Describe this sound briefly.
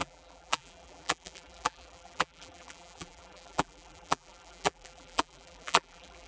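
Carbon-steel bushcraft knife chopping green chestnut wood.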